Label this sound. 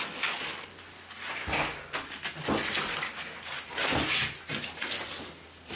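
brine splashing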